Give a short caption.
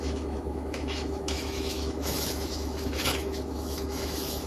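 Paper rustling and sliding in irregular short bursts as the pages and paper tags of a handmade journal are handled and pulled from their pockets, over a steady low hum.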